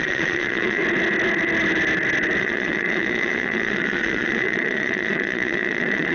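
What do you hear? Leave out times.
A vehicle engine running at road speed on a wet road, its note sliding down and climbing again several times, under steady road and wind noise with a constant high whine.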